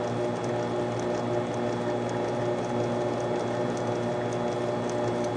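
Steady electrical hum with a faint, regular high ticking.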